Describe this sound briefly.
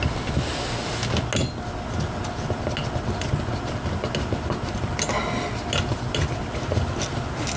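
Clicks, taps and scrapes of a metal fire-extinguisher mounting bracket and its coarse-threaded screws being handled and fitted into drywall.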